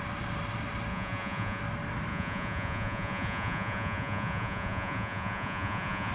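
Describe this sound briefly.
John Deere T560 combine harvester running while cutting and threshing wheat: a steady machine drone from its 6.8-litre turbocharged diesel and threshing gear, with a thin whine held on one pitch.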